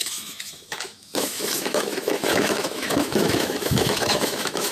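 Cardboard packaging being handled and opened by hand: irregular rustling, scraping and light knocks, starting about a second in.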